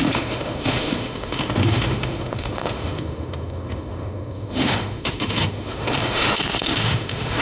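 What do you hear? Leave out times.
A ferret scrabbling about its cage: irregular bursts of rustling and scratching in shredded paper bedding and on plastic.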